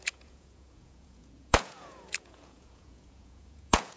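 .357 Magnum handgun fired twice, about two seconds apart, each shot followed about half a second later by a fainter sharp crack.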